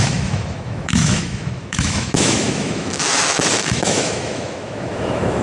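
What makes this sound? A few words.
fireworks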